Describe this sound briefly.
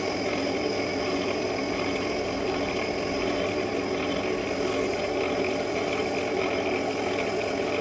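Wood lathe running at steady speed with a bowl spinning on it: an even motor hum with a steady whine.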